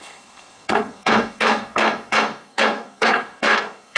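Claw hammer striking wooden bed slats during assembly of a bed frame: after about a second of quiet, eight sharp, evenly paced blows, about three a second.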